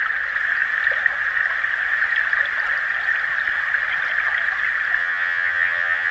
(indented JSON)
{
  "title": "Colchester, Colchester, Essex, UK - Middle Mill Wier Underwater",
  "date": "2015-12-31 17:00:00",
  "description": "Middle Mill Wier, an old water will that now functions as a waterfall. Hydrophone recordings, the weather was mild but there had been rainfall and the river level was slightly higher/more murkier than usual. Recording around 5:00pm.",
  "latitude": "51.89",
  "longitude": "0.90",
  "altitude": "10",
  "timezone": "Europe/London"
}